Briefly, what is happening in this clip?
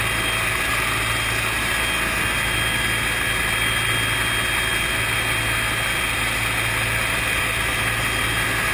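Bell UH-1 Huey helicopter in flight, heard from inside its open cabin door: a steady, unchanging mix of turbine and rotor noise with a low hum and wind rushing past.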